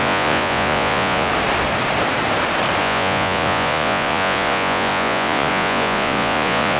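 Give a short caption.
Sea surf breaking and churning over coastal rocks: a steady, loud rush of foaming white water with no separate wave crashes standing out.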